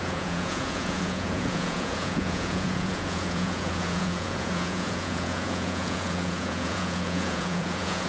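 Motorboat's engine running steadily with a low hum, under a constant hiss of wind and water.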